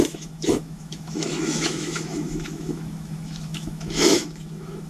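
A person slurping instant ramen noodles from a cup: a few short slurps, with softer eating noises between them, over a steady low hum.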